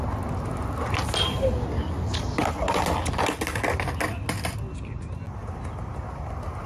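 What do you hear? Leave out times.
Skateboard wheels rolling on concrete, with repeated sharp clacks of the board popping and slapping down. There are longer scraping stretches.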